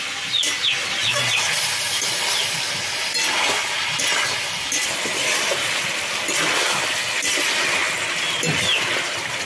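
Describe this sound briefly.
Chicken pieces frying in masala in a metal wok, with a steady sizzle and a metal spatula scraping and knocking against the pan as it is stirred.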